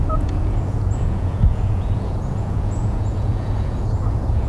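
Wild turkey gobbler gobbling, with small songbirds chirping short high notes throughout over a steady low rumble. A brief low thump comes about one and a half seconds in.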